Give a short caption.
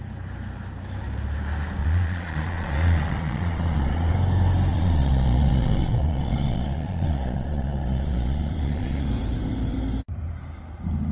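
Diesel engine of a heavy tractor-trailer garbage hauler running and passing close by, a deep low note that swells and falls.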